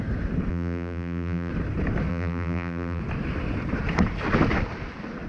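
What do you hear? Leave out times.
Mountain bike riding down a dirt trail: tyres rolling over packed dirt, leaves and stones, with the bike rattling and wind buffeting the microphone.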